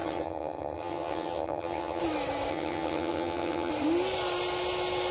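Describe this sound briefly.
Electric motors of a Huina RC excavator whining as the boom, arm and bucket move while it digs soil.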